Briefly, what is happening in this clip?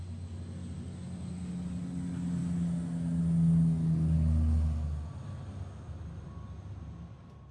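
Buddha Air ATR 42's twin turboprop engines at takeoff power as it rolls down the runway, a steady low drone.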